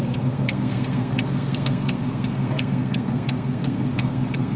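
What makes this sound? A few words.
turn signal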